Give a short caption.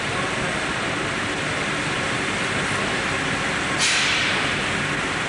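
MAN rotary offset printing press running at speed: a loud, steady mechanical noise throughout.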